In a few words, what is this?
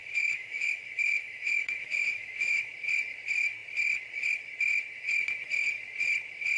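cricket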